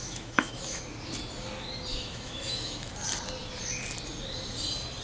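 Birds chirping in the background throughout, with a few faint crackles and one sharp click about half a second in as the crisp fried crust of a samosa is broken apart by hand.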